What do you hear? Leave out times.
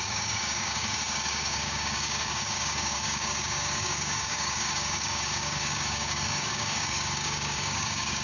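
Harbor Freight 44991 mini mill's spindle motor running steadily while a 1/4-inch carbide end mill makes a hand-fed conventional cut, about 1/16 inch deep, through aluminium.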